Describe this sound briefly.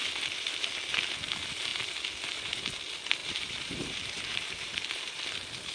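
Dog scooter's wheels rolling over a gravel track: a steady crackling hiss with many small ticks from the stones, and occasional low bumps.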